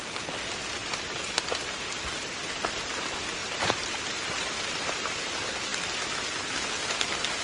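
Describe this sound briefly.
Steady rain falling through trees, with scattered sharp taps of single drops.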